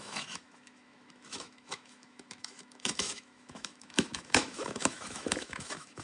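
Packing tape being torn off a cardboard box and the cardboard flaps pulled open: sharp rips and scrapes, a few at first, then a thicker, louder run in the second half.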